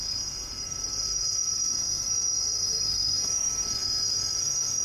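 An acoustic OFDM data signal from a loudspeaker: a high hiss in a narrow band around 5–7 kHz, heard as a short burst and then longer blocks of data. Under it run two steady, pure high tones, the deliberate interference at 5,700 and 6,450 Hz.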